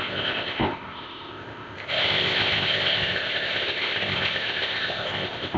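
Sewing machine stitching in one steady run of about four seconds, starting about two seconds in. A sharp click comes just under a second in and another just before the run ends.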